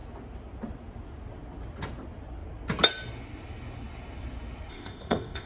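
A few faint clicks and knocks, with one sharp click a little after the middle and a faint hiss after it for about two seconds. The engine is not yet running.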